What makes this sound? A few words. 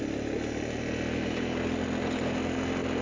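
engine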